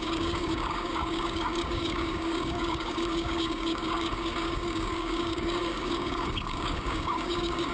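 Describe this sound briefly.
A steady engine drone that holds the same pitch throughout.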